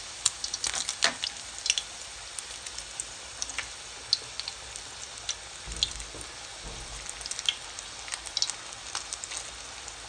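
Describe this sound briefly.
Börek of yufka pastry filled with kokoreç frying in hot oil in a pan: a steady sizzle with frequent sharp pops and crackles.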